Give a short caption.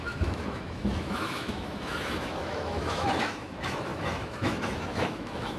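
Freight train of tank cars rolling past close by, its wheels clacking over the rail joints again and again, often in pairs, over a steady rumble of rolling steel wheels.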